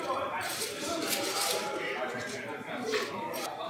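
Indistinct chatter of several people in a large hall, with a few clinks of dishes and utensils.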